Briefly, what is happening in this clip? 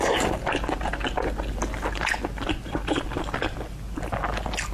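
Close-miked chewing and wet mouth sounds of someone eating rice and braised pork belly, with frequent irregular sharp clicks and smacks.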